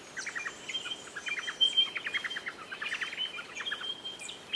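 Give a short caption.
Australian bush birds calling. A steady run of short, high chirps at one pitch goes on throughout, and over it other birds give quick downward-slurred calls and rapid rattling trills that come and go.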